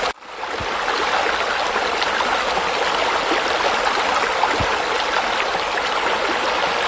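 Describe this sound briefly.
Water pouring and splashing steadily, the sound of wall spouts spilling into a swimming pool.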